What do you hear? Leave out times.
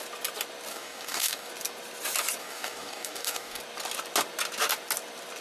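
Printer being unboxed by hand: cardboard box and packing material rustling, with many small clicks, knocks and rattles as the printer is lifted out, plus a faint steady hum underneath.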